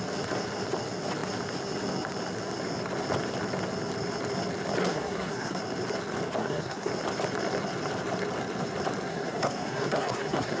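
Electric unicycle riding over a dirt trail: a steady motor whine with tyres crunching on the dirt, and scattered short clicks and knocks from bumps.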